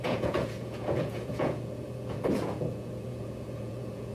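Objects being handled and set down: several short knocks and clatters in the first three seconds, over a low steady hum.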